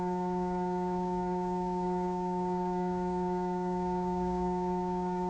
Sound effects > Other mechanisms, engines, machines
Electrical hum in the entrance at night
Hum of electrical origin in the entrance at night. Unknown equipment, possibly broken exhaust fan in the Internet provider's equipment. Main frequencies: 176, 365, 906 Hz, 2 kHz. Recorder: Tascam DR-40. XY.
hum, electric, noise